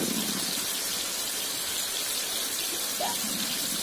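Chopped ridge gourd sizzling steadily in oil and its own juices in a kadai, the pieces nearly cooked soft.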